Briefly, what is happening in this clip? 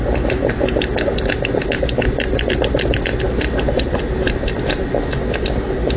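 Chicken adobo braising in a pot, the sauce simmering and sputtering with a steady crackle of small pops and bubbles.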